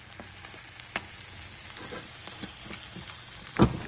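Omelette eggs sizzling softly in a nonstick frying pan over medium heat, with a few light spatula ticks and one louder knock of the spatula against the pan near the end.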